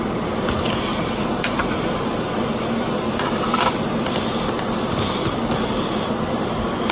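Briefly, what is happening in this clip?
Small hard clicks and taps as Hello Kitty metal snap hair clips are unclipped from their cardboard backing card and set down on a wooden table.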